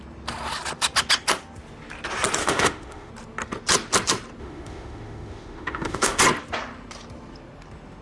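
Cordless drill driving screws to fix a wooden handrail: four short bursts of whirring broken by sharp rapid clicks, the last, about six seconds in, the loudest.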